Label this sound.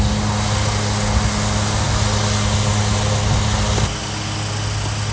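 motor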